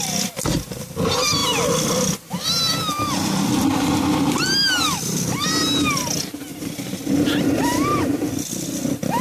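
Ten-day-old Maine Coon kittens mewing: about eight thin, high mews, one after another, each rising and then falling in pitch, over a low steady rumble. There is a single sharp knock about half a second in.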